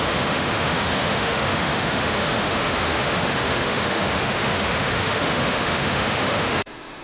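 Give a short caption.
Steady rush of river rapids pouring over flat rock ledges, an even hiss of water.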